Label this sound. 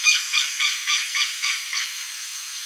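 animal calls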